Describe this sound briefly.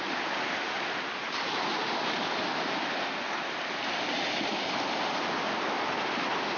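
Small sea waves breaking and washing up a sandy shore.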